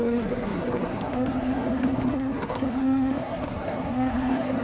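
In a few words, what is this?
race car engine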